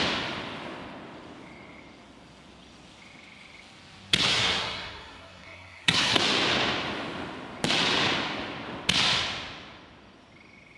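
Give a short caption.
Aerial firework canister shells from the Holy Nishiki assortment bursting one after another, about a dozen in all.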